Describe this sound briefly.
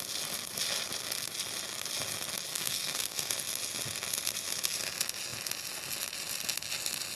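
Stick welding arc burning a 5/32-inch 7018 rod at 155 amps as a bead is run over a steel tube end cap.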